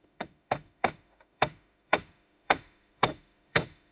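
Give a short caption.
Small hatchet chopping into wooden poles, trimming off branches.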